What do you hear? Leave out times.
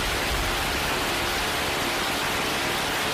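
Loud, steady rushing noise of a jet aircraft flying aerobatics, harsh and distorted.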